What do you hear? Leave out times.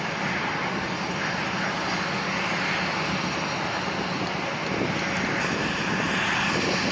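Aircraft jet engines running steadily.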